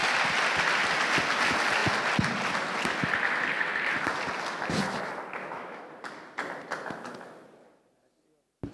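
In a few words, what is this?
applause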